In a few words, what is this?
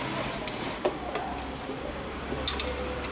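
sewing machine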